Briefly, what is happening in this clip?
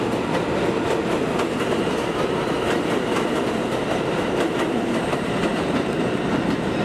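New York City subway trains on the rails: a steady heavy rumble and rattle of steel wheels on track.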